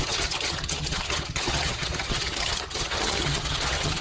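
Clear plastic mushroom grow bag crinkling as gloved hands squeeze and break up the mycelium-colonized substrate inside it: a steady run of small crackles.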